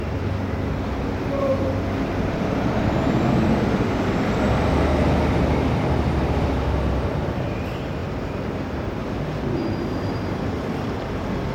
recording of the courtyard during daytime, before b. viola`s "reflections" exhibition opening may 11th 2012. 2 x neumann km 184 + sounddevice 722 @ villa panza, varese.
11 May 2012, 12:13